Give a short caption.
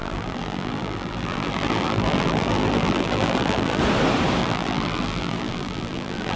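Atlantic surf breaking and washing up a sandy beach in long swells of hiss and rush.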